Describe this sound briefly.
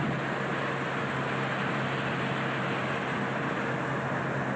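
Ocean surf breaking and washing up the beach: a steady rushing wash.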